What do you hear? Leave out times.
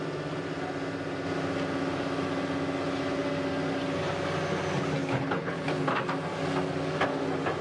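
Caterpillar 321 hydraulic excavator's diesel engine running steadily under working load, its note shifting a little as the hydraulics move the boom, with scattered scrapes and knocks as the bucket drags through soil and stones.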